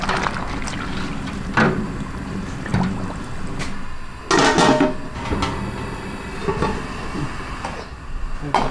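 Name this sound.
dishes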